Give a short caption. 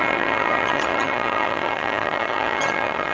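EVA Air Cargo Boeing 777F with its twin GE90 turbofans at takeoff power, heard from a distance through the takeoff roll and lift-off. A steady jet rumble carries a high, even whine of several fan tones.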